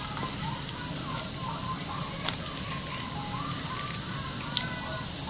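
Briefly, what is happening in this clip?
Tap water running steadily into a bathroom sink while wet hands squeeze and rub bars of soap into lather, with soft wet squishing from the foam.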